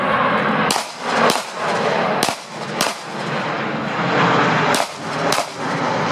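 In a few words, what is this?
pistol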